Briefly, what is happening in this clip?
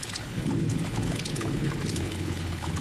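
Lada rally car's four-cylinder engine dropping back off throttle while the car rolls across the grass, with scattered crackles and a low rumble.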